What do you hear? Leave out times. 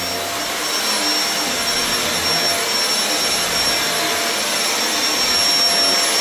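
Upright vacuum cleaner running steadily on a rug.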